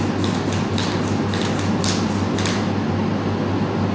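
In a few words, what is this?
robot servos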